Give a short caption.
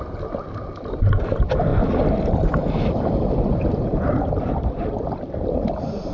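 Underwater sound through a camera housing.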